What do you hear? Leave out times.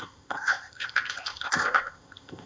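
Paintbrush being rinsed in a jar of water.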